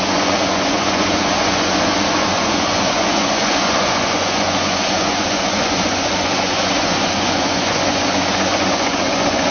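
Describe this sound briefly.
Helicopter flying overhead with a sign letter slung beneath it, a steady low drone, over the constant hiss of a large fountain's water jets.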